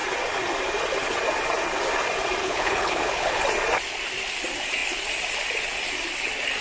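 Stream water running steadily over rocks; the sound shifts suddenly about halfway through, then cuts out near the end, where footsteps on the trail begin.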